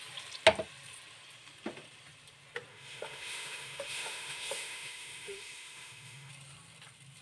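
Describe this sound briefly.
Coarsely ground onion masala paste sizzling as it fries in hot oil in a pressure cooker, the sizzle slowly dying down. A plastic spatula stirs it and knocks sharply against the pot several times.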